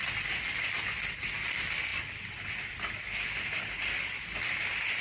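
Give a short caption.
Dried flowers and stiff dried foliage rustling as a hand-held bouquet is moved and adjusted.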